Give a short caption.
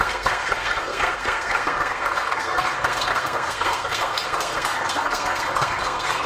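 Audience applause.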